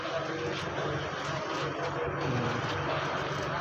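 A vehicle engine running steadily at idle, a low even drone, with indistinct voices over it.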